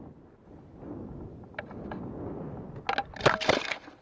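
Model rocket's onboard camera capsule landing in a desert shrub under its parachute: a faint rustle, then about three seconds in a quick cluster of sharp cracks and snaps as it crashes into the twigs.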